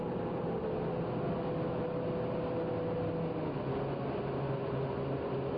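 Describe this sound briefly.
Ride noise of a New Flyer D40LFR transit bus with a Cummins ISL diesel engine and Allison B400R six-speed automatic: steady engine and road noise.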